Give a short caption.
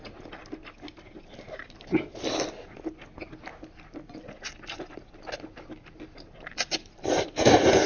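Close-up eating sounds of two people: many small wet smacks and bites as braised chicken legs and noodles are chewed.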